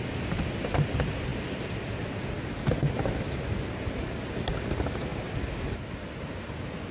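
Wild fruits dropping into a woven bamboo basket, landing as a few sharp knocks, the loudest about two-thirds of the way in, over a steady outdoor hiss.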